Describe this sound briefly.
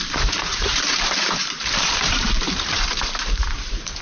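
Oak leaves and twigs rustling and crackling, with many small snaps and clicks, as someone moves about in the branches of the tree.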